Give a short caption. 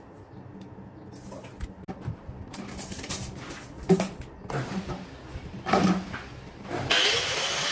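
Handheld angle grinder with a cutting disc slicing through a PVC drain pipe.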